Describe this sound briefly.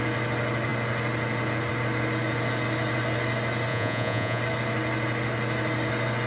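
Metal lathe running with a steady hum while its cutting tool takes a light pass across the squish band of a Husqvarna 372XP chainsaw cylinder.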